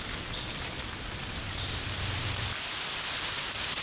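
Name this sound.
rain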